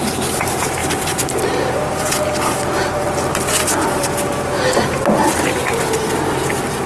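Gloved hands handling and clipping an ABS sensor wire: light rustling and small plastic clicks, with one sharper click about five seconds in.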